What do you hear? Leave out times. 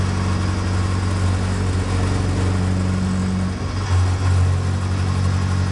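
Milling machine spindle running with an end mill taking a light cut along the edge of a metal faceplate that the fourth axis turns slowly. It makes a steady, even machine hum.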